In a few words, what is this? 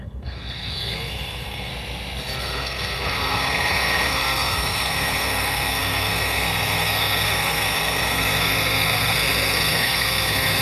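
angle grinder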